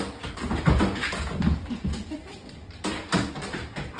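Dogs scrambling on and around a home treadmill: a run of knocks and clicks from paws on the treadmill deck and wooden floor, with heavier thumps about a second in and again near three seconds, and some dog vocal sounds mixed in.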